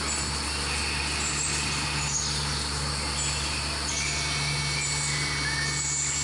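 Outdoor woodland ambience: birds and insects chirping in short, high, repeated calls, with a few thin held tones, over a steady low hum.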